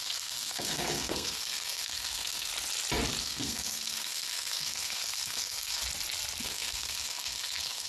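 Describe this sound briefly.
Pork butt steaks in barbecue sauce and grease sizzling on a hot Blackstone flat-top griddle, a steady frying hiss. A few light clicks and knocks.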